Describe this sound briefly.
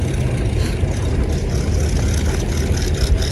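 Spinning reel on a feeder rod being wound in, a rapid ticking whir as the bait rocket (spod) is retrieved.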